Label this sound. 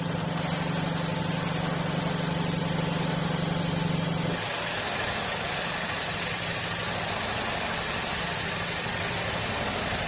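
steam locomotive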